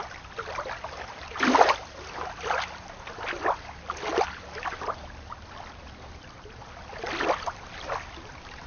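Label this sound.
water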